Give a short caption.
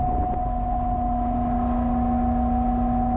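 A ship's machinery runs with a steady drone, a constant low hum and a higher hum held throughout, over a rough rumble of wind buffeting the microphone.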